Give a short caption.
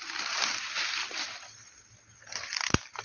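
Footsteps wading through deep mud and trampling swamp plants: a stretch of rustling.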